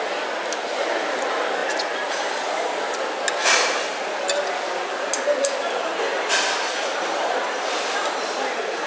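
Metal fork and spoon clinking against a plate of fried noodles a few times, the sharpest clinks about three and a half and six and a half seconds in, over steady background chatter of a crowded food court.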